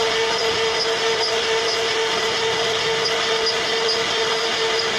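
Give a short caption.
CNC router spindle running steadily with a constant whine while its pointed carving bit cuts a relief pattern into solid wood, under a steady hiss of cutting.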